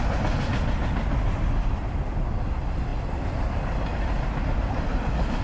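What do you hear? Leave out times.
Diesel locomotive engine idling: a steady, unbroken running sound, heaviest in the low end.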